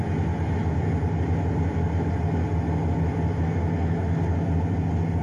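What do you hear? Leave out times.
Crawler bulldozer's diesel engine running at a steady, unchanging pitch, a loud low drone.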